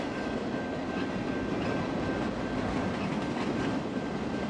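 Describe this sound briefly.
Freight train's flatcars, loaded with wind turbine blades, rolling past: steady rumble of steel wheels on the rails with a clickety-clack over the rail joints. A thin, steady high tone sits under the rumble.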